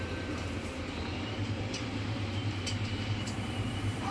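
Inside a city bus under way: the engine's steady low drone with road rumble, and a faint thin high whistle from the Voith automatic gearbox that rises gently from about a second in. A few light rattles from the cabin fittings.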